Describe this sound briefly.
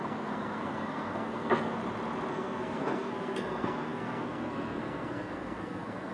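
Diesel engines of a backhoe loader and a farm tractor running steadily while the backhoe's bucket works in loose stone. A few sharp knocks cut through the engine sound.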